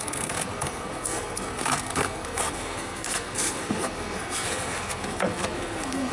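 Scissors snipping through a cardboard template in irregular cuts, then the cardboard rubbing and scraping as it is handled and pressed against the car's pillar opening.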